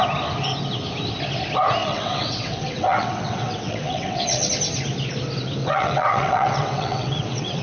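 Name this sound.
dog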